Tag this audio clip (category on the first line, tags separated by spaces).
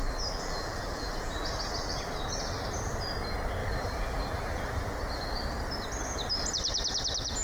Soundscapes > Nature
field-recording raspberry-pi meadow soundscape nature